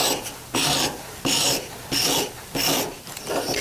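Polishing paper on a stick rubbed back and forth over the tip of a metal bezel-setting burnisher: a rasping stroke about every 0.7 s, five or six in all. This is the fine smoothing of the tip after sanding, readying it for a high polish.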